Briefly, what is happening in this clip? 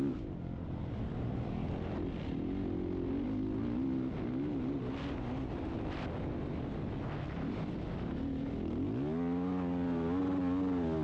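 A racing vehicle's engine running hard.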